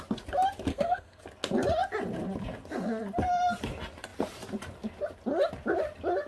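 Four-week-old feral-dog puppies giving many short, high whining cries that rise and fall while they crowd and jostle over a piece of raw meat, competing for the food.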